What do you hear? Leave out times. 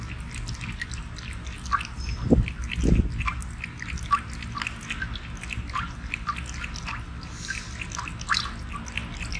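A cat lapping water from a thin stream out of a faucet: a quick run of small wet tongue clicks.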